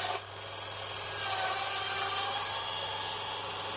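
Table-mounted circular saw ripping lengthwise through a half-round palm log, a steady whining cut over the hum of the saw's motor.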